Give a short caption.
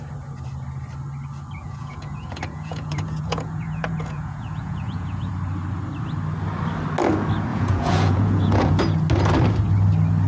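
Clicks and several sharp knocks of metal tools and a compression-gauge fitting being handled against a chainsaw during a compression test.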